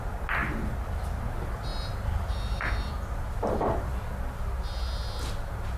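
Billiard balls being handled on the table, giving about four light, sharp knocks a second or so apart, with three short high-pitched buzzing tones between them.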